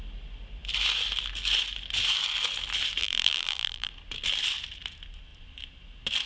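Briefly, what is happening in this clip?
Loose beads clattering and rattling in a plastic tub as fingers rummage through them.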